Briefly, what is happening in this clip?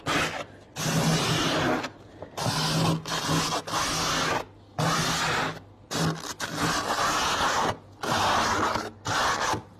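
Thick frost being scraped off the inside walls of a chest freezer with a small hand scraper.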